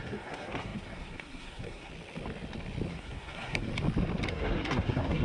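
Mountain bike riding down a dirt singletrack: wind on the microphone and tyres rolling over dirt and dry leaves, with frequent sharp clicks and rattles from the bike over bumps. The rumble gets louder about three seconds in.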